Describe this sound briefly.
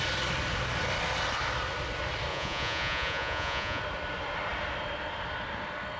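Jet airliner passing by.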